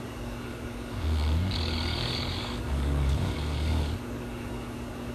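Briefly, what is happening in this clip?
A sleeping dog snoring.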